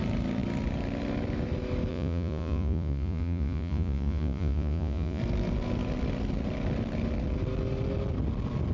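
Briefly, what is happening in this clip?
Yamaha MT-09 SP's inline three-cylinder engine heard from on board, accelerating and easing off through a run of bends, its pitch rising and falling again and again.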